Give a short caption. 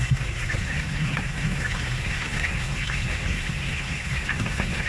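Flour-dredged pork strips frying in oil in a skillet: a steady sizzle and crackle.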